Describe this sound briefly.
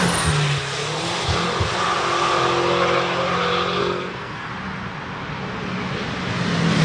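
BMW X5 M prototype's twin-turbo V8 accelerating hard through the gears: the engine note climbs and drops sharply at each upshift, growing louder as the car approaches and fading as it drives away, over several passes.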